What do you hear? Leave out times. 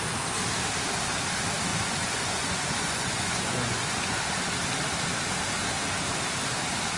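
River water running: a steady, even rushing hiss with no breaks.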